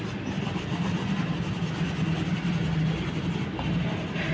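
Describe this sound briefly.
Oil pastel crayon rubbed back and forth on drawing paper, a steady coloring sound.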